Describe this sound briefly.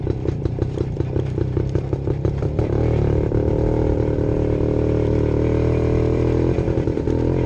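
Single-cylinder motorcycle engine riding over rough grass.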